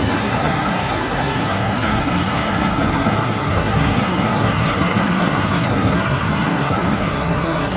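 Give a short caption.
Ford three-cylinder tractor engines running hard under load, pulling a loaded trolley through soft ploughed soil.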